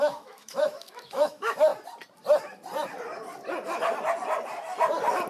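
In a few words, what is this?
dog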